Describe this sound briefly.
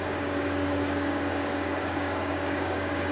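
Forge air blower running steadily, a constant hum with rushing air, feeding the fire to heat a steel rod for bending.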